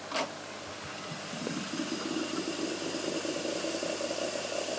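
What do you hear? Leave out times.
Akai GX-215D reel-to-reel tape deck.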